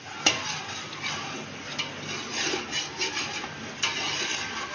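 Long metal ladle stirring and scraping chicken pieces through thick masala in a metal handi, with a sharp clink of ladle on pot about half a second in and a few lighter knocks later.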